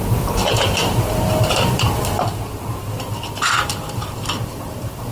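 Scattered small clicks and plastic crackles as blister packs of microSD memory cards are handled and opened by hand, with one louder crackle about three and a half seconds in, over a low steady hum.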